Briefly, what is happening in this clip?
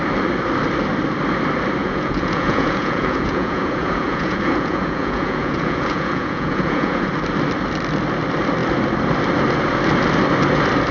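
Steady wind rush and road noise from a motorcycle riding at highway speed, picked up by a camera mounted on the bike.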